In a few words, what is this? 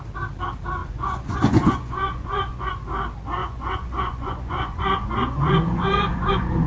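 rooster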